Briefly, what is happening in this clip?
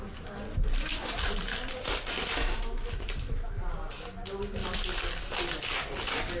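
Foil trading-card packs (Panini Prizm basketball hobby packs) and box wrapping being torn open and crinkled by hand, in repeated irregular bursts of crackling.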